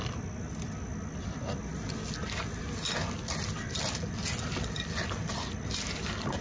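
Silicone spatula stirring a thick mix of rolled oats and sliced almonds in a glass bowl: quiet, irregular soft scrapes and clicks.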